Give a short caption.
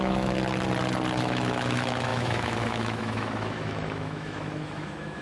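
Propeller aircraft flying overhead, a steady engine drone that fades away as it passes.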